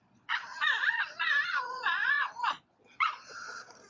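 Cavalier King Charles spaniel whining and crying in wavering, rising-and-falling yelps for about two seconds, then after a short pause a steadier whine. This is separation distress: the dog is upset at its owner walking away.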